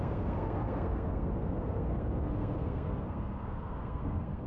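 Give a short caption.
Big trucks passing on a highway.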